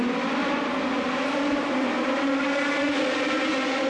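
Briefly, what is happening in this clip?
Hill-climb race car engine at high revs under full throttle.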